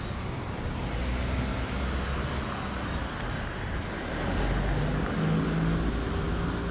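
Street traffic noise: cars running on the road at low speed, a steady mix of engine and tyre noise that grows a little louder about four and a half seconds in.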